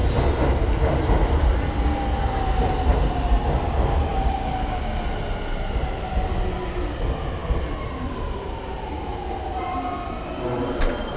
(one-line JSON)
{"title": "tokyo, akihabara station", "date": "2010-07-27 14:48:00", "description": "at akihabara station, general atmosphere, anouncemts and a train driving in\ninternational city scapes - social ambiences and topographic field recordings", "latitude": "35.70", "longitude": "139.77", "altitude": "13", "timezone": "Asia/Tokyo"}